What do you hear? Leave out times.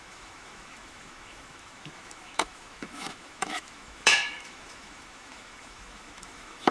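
Kitchen knife knocking on a wooden cutting board: about seven separate, irregular strokes.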